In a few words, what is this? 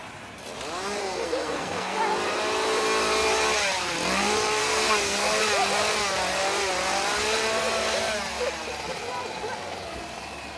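chainsaw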